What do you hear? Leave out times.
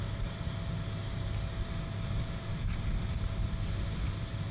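Boat with an electric outboard running at speed: a steady rush of wake water and wind, quiet with no combustion engine sound, over a faint steady tone.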